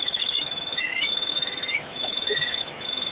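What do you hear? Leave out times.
Night insect chorus at a waterhole: crickets chirping in repeated trains.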